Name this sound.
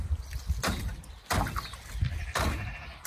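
ice breaking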